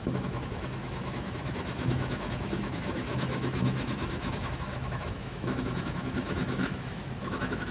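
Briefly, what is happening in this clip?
Watercolour pencil colouring in on paper: the lead scratching back and forth in steady shading strokes, coming in spells with brief lulls and a few small clicks.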